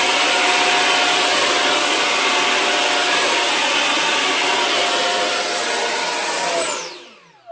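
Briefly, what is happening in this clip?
XFly 64mm electric ducted fan on a 4S LiPo running at high throttle: a steady rushing whine with a high, thin tone.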